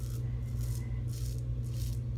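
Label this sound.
safety razor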